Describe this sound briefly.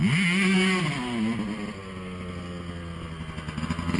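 2007 Yamaha YZ125's two-stroke single-cylinder engine revving hard as the dirt bike rides past, its pitch rising and falling again and again with the throttle and gear changes.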